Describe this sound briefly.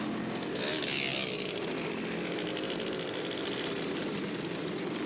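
Two-stroke scooter engines running under way in a convoy, the nearest engine droning steadily with its pitch slowly rising and falling as the throttle changes, over a constant rush of wind and road noise.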